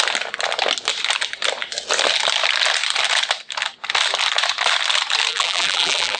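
Thin clear plastic wrapping crinkling as it is pulled off a plastic toy gun: a dense, crackling rustle with short pauses about three and six seconds in.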